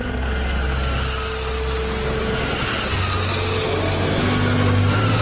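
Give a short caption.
Aérospatiale Gazelle helicopter flying past overhead: rotor and turbine noise.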